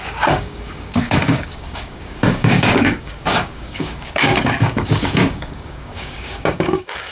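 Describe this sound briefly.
Bar clamps being loosened and pulled off a glued-up walnut tray: an irregular string of sharp clacks and knocks as the metal and plastic clamp parts hit each other, the wood and the bench.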